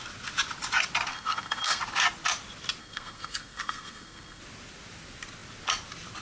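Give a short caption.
Plastic clicks and rattles from handling a First Alert BRK 3120B smoke alarm, with sharp snaps as its AA battery drawer is opened and shut.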